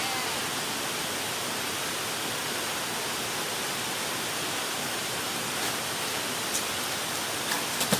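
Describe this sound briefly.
Steady hiss of rain falling.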